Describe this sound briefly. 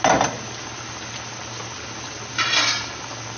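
A metal spoon knocking and scraping against a large metal cooking pot over a steady low hum.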